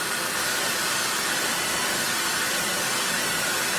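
Handheld hair dryer blowing steadily over a wet watercolour wash to dry it: an even rush of air with a faint steady motor hum.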